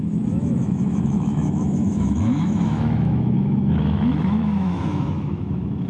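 Off-road buggy engines running at low speed, with short revs whose pitch rises about two seconds in and rises and falls again around four seconds in.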